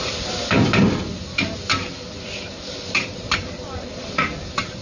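Metal spatula clanking and scraping against a wok while noodles are stir-fried over a steady sizzle, with about eight sharp clanks at irregular intervals.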